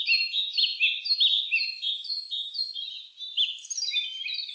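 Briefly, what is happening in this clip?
Birdsong: long runs of quick, high chirping notes with short pauses between the runs.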